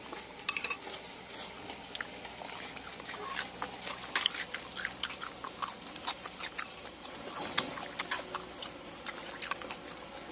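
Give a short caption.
People eating.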